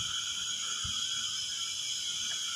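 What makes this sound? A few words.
buzzing hiss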